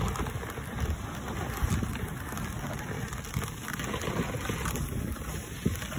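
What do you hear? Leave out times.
Wind buffeting the microphone over the hiss and scrape of a dog sled's runners on snow as the sled is pulled along a trail, an uneven low rumble throughout.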